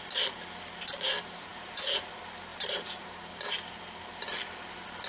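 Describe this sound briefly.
Butter and oil sizzling in a hot cast iron skillet around a thick ribeye, while a metal spoon repeatedly scoops the fat and bastes it over the steak.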